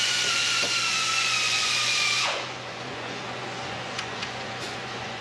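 Handheld power tool motor whirring with a steady whine that sags slightly in pitch, then winding down and stopping about two seconds in, leaving a low steady shop hum with a few light clicks.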